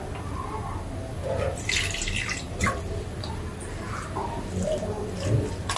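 Water being added to a bowl of gram-flour batter: faint trickling and dripping, with a brief splash of pouring about one and a half seconds in and a few light knocks of the bowl near the end.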